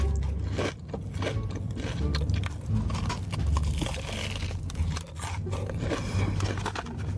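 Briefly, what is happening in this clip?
Biting and chewing a potato-cube-coated cheese corn dog: crisp crunching and crackling from the fried coating, mixed with chewing.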